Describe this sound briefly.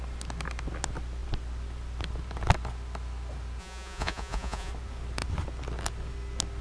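Scattered knocks and clatter of an aluminium pot and kitchenware being handled at a stainless steel sink.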